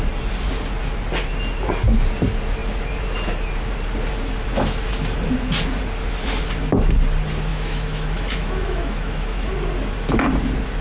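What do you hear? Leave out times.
Steady room hum broken by about seven scattered knocks and clunks.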